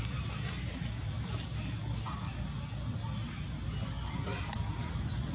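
Outdoor ambience: a steady high insect drone over a low rumble, with two short rising chirps about two and a half and five seconds in and a single sharp click just before the second chirp.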